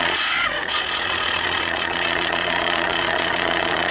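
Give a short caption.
Alfa Romeo 166's 2.4 JTD five-cylinder common-rail diesel engine running at idle, heard close up in the open engine bay. It makes an unusual noise that the owner cannot identify.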